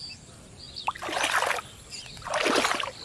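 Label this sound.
water splash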